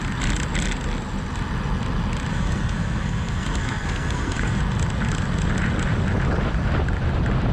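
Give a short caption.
Wind rushing over a GoPro's microphone on a fast road-bike descent, mixed with the hum of the tyres on asphalt. There are a few short clicks along the way.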